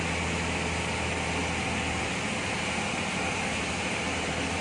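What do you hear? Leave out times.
State-transport bus's diesel engine running steadily under way, heard from inside the cabin with road noise.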